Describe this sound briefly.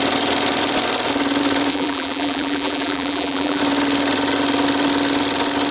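Industrial embroidery machine stitching gold cord onto fabric. It runs in two short bursts.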